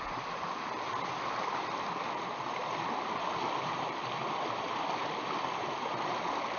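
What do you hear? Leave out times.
A small river rushing over a low stone weir into white water.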